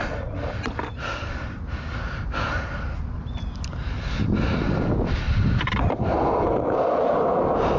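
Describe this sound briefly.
Skateboard wheels rolling on smooth concrete, a steady rumble that swells and fades, broken again and again by sharp clacks of the board striking the ground.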